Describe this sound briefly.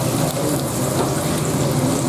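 Horumon (offal) pieces sizzling in oil on a flat-top steel griddle, with a metal spatula scraping and turning them in short strokes.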